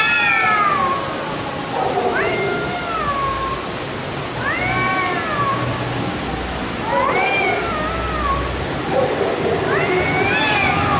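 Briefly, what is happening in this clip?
Cats caterwauling.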